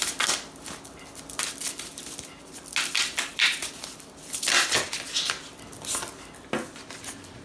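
A deck of oracle cards being shuffled and handled by hand: irregular papery flicks and snaps, the loudest about four and a half seconds in.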